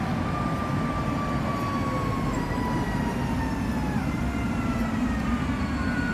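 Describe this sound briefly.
City street traffic recorded on a phone: a steady rumble of passing vehicles.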